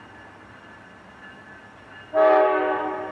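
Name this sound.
train horn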